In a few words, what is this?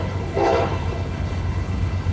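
train horn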